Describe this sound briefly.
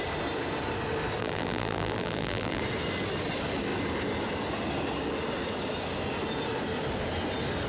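Diesel freight locomotive's air horn sounding four blasts.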